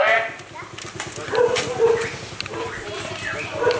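A voice briefly at the start, then faint voices in the background with scattered clicking footsteps of sandals on a paved lane.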